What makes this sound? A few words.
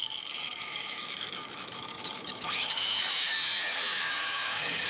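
angle grinder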